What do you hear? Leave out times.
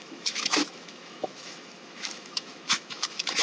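Plastic garbage bag wrapped around a canvas, crinkling in short, scattered rustles as it is handled.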